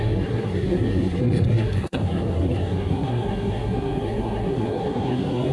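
Steady low rumble of a moving vehicle, with a brief dropout in the sound about two seconds in.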